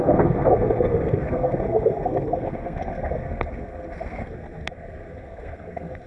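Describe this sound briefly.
Scuba divers' exhaled air bubbling out of their regulators, heard underwater.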